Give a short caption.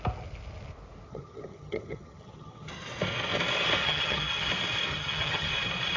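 Acoustic Victor Victrola gramophone: a low rumble from the running turntable, with scattered clicks and knocks as the soundbox is handled.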